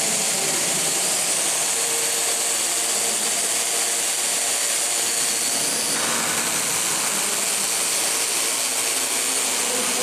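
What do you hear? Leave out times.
Small electric quadcopter's motors and propellers whirring steadily as it hovers under PID position control, the motor pitch wavering as the controller corrects its position.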